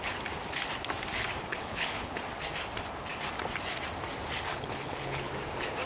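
Footsteps walking across a dry cemetery lawn, light irregular steps, over a steady background hum of distant traffic.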